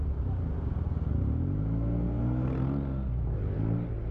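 Yamaha TMAX 560 Tech MAX maxi-scooter's parallel-twin engine through a Termignoni full-system exhaust, heard from the rider's seat. Its note rises as the throttle opens and drops as it eases off, twice.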